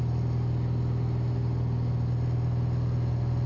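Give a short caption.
Cessna 170B's six-cylinder piston engine and propeller in steady cruise, heard from inside the cabin as a loud, unchanging drone with a strong low hum.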